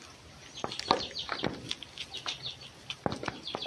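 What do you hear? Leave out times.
Red fox chewing a rat: wet crunching and clicking of teeth on bone and flesh at uneven intervals.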